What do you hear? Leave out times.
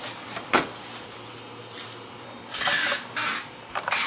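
Metal pullman loaf tins knocking and clattering as they are handled and set down.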